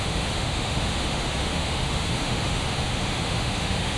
alexanderplatz, sa. 14.06.2008, 17:20
very intense exhaust-air plant, malodour of the restaurant 200m above
Berlin, Deutschland, 14 June 2008